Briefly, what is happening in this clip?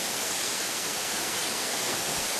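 Waterfall cascading over limestone tiers into a pool: a steady rush of falling water.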